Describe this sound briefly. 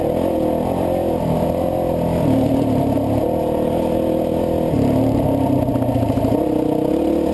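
Honda CRF450X dirt bike's single-cylinder four-stroke engine running continuously under way.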